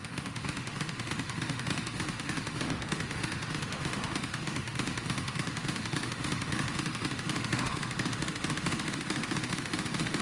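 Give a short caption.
Speed bag punched at high speed, rattling against its wooden rebound platform in a continuous rapid drumroll of hits.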